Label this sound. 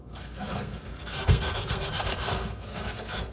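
scrubbing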